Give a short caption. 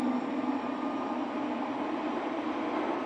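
Kobe City Subway 6000-series electric train running on the line: steady wheel-and-rail running noise with a faint high whine that slowly rises in pitch.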